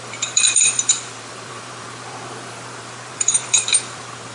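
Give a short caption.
Two metal pieces of a Hanayama Seahorse cast puzzle clicking and clinking against each other as they are handled and fitted back together. The light metallic taps come in irregular clusters.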